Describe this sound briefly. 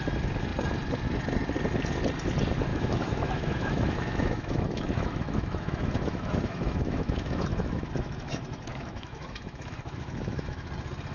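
Motorcycle engine running while riding along a rough dirt track, a dense low rumble with irregular knocks.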